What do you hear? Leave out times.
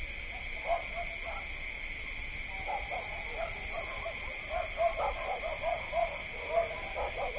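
Night insect chorus of crickets and cicadas, a steady high-pitched drone, with distant dogs barking on and off.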